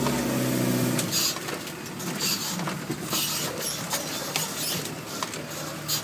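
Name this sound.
4x4 vehicle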